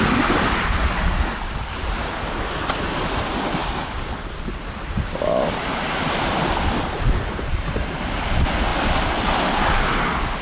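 Small waves washing onto a sandy beach, swelling and fading, with wind gusting on the microphone.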